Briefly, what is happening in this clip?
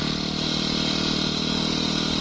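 Honda CRF250X enduro bike's single-cylinder four-stroke engine running under way on a gravel track, heard from on the bike.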